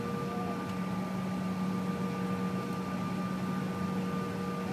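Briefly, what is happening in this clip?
Cabin noise of a CRJ1000 taxiing: its rear-mounted GE CF34 turbofans at low power give a steady hum with a constant low drone and a higher whine over it.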